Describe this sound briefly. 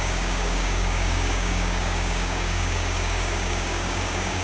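Waterfall rushing steadily into a rock pool: a dense, even hiss of falling water with a low rumble underneath.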